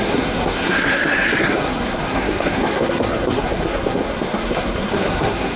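Railway carriage running along the track, heard from inside: a low steady rumble with the clickety-clack of the wheels over rail joints, in pairs of clicks about every two seconds. A brief higher hiss comes about half a second in.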